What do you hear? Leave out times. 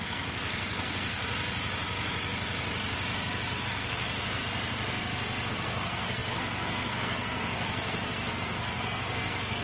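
6-inch scale Samson traction engine running steadily along a road, a rapid even mechanical beat.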